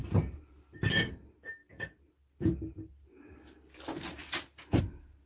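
Irregular knocks and clatters of objects being handled and bumped inside a fibreglass boat hull, the sharpest about a second in and a cluster near the end.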